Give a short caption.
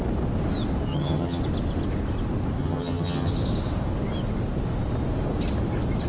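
Birds chirping and calling, many short high chirps, over a steady low rumble.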